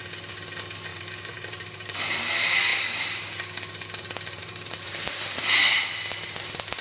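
Flux-cored arc welding arc crackling steadily, a dense run of fine crackles over a steady low hum. It swells louder twice, about two and five and a half seconds in.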